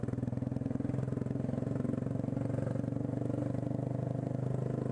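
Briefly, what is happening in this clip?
Motorcycle engine idling with an even pulsing beat.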